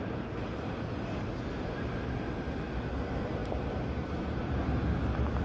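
Jet airliner engines, a steady low rumble muffled by the terminal glass, growing a little louder near the end.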